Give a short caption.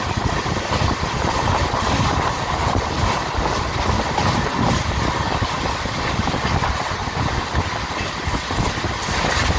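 LHB passenger coaches running at speed, heard from inside the coach: a steady rumble and rush of wheels on rail with a continual clatter of knocks from the track.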